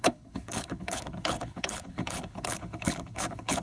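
Small hand ratchet clicking in quick runs as it drives an M8 steel bolt into a Jeep Cherokee door hinge, with one louder click near the start.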